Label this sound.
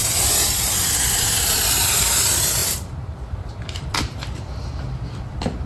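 pump sprayer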